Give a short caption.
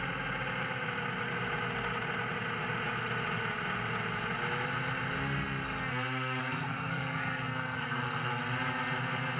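FPV drone's electric motors and propellers buzzing steadily.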